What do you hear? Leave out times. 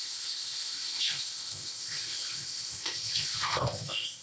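Metal spatula scraping and clinking against a wok as shredded cabbage, carrot and chicken are tossed and mixed, in scattered strokes.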